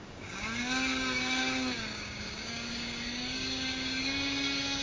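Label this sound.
model boat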